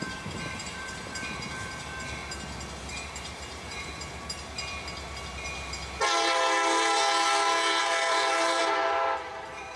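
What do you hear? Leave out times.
Air horn of a CSX SD70MAC diesel locomotive sounding a grade-crossing warning as it approaches: three long blasts, a few brief toots.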